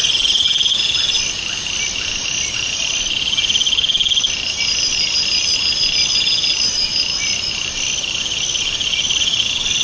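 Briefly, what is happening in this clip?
Night chorus of insects.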